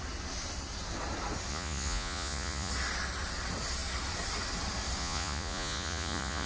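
High-pressure car-wash wand spraying water onto a car: a steady hiss with a low rumble underneath.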